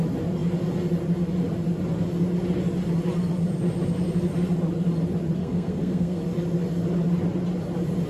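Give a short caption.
Seoul Subway Line 2 electric train running at steady speed on elevated track, heard from inside the car: a continuous rumble of wheels and running gear with a steady low hum.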